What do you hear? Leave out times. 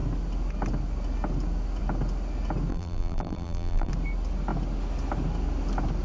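Car cabin noise in slow traffic on a wet road: steady low engine and tyre rumble.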